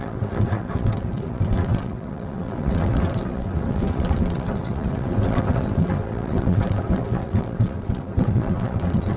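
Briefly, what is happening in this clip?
ČD class 854 diesel railcar heard from the driver's cab, running at speed: a steady diesel engine drone and wheel rumble, with irregular clicks and knocks from the wheels passing over the track.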